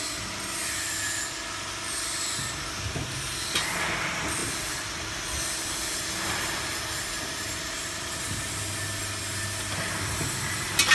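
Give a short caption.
WE67K 125-ton CNC hydraulic press brake running: a steady hum with a few sharp metallic clicks.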